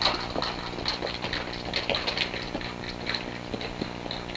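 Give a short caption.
Irregular crackling clicks and ticks over a steady electrical hum and hiss.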